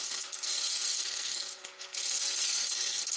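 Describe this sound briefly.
Hand file rasping back and forth over the steel of a rusty hatchet head clamped in a vise, stroke after stroke with short breaks between them.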